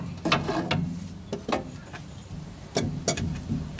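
Irregular clicks, knocks and rustles of hands working a rubber fuel line and the metal parts around it in a car's engine bay, several sharp ones about half a second in, around three seconds in and near the end.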